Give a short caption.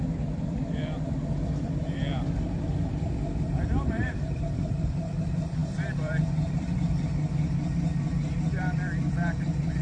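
A car engine idling steadily.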